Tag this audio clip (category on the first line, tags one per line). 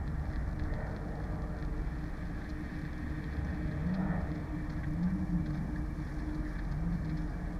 Soundscapes > Nature
Dendrophone
soundscape
alice-holt-forest
weather-data
phenological-recording
artistic-intervention
sound-installation
data-to-sound
natural-soundscape
modified-soundscape
field-recording
nature
raspberry-pi